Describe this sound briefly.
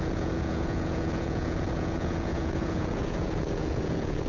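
Yamaha R15M's single-cylinder engine running under way.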